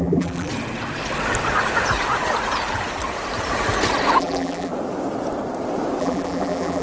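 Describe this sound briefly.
Water sounds: splashing and lapping.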